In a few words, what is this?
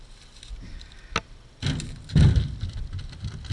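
log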